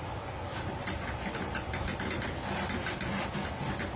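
A paintbrush spreading clear primer over bare plywood: a quick series of short brush strokes, several a second, over a steady low hum.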